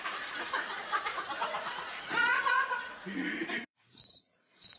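Teenage boys laughing and snickering, the loudest burst about two and a half seconds in. About four seconds in the laughter cuts off suddenly and a cricket chirps twice, about half a second apart, in the silence.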